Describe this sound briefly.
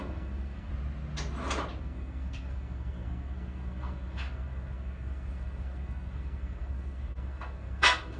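Sharp metal clanks and rattles of tie-down chains and deck hardware being handled inside a car-carrier trailer, a few of them loud, over a steady low hum.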